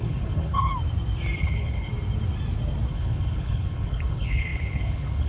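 Outdoor ambience in dense greenery: a steady low rumble under thin, steady high-pitched calls, with a short falling chirp about a second in.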